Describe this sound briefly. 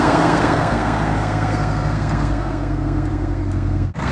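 Ursus 1014 tractor's diesel engine running steadily while it pulls a Krone round baler at work in hay.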